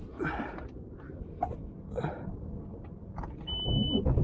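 Heavy breathing, then a short high beep as the boat's outboard motor is started near the end and begins running with a steady low rumble.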